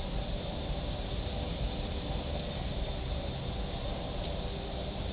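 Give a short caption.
Steady low hum of workshop room noise with a faint high-pitched whine, and a few light clicks as a smartphone is handled.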